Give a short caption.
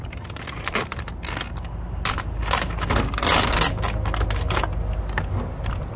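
Thin plastic transfer sheet of a vinyl decal crinkling and rustling as hands rub it down and peel it back off a van's painted side. The crackles and rustles come at an irregular pace, with a few longer rustles.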